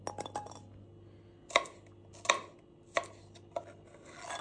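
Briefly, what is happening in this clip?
A few sharp clicks on a metal tray as garlic cloves are peeled with a knife.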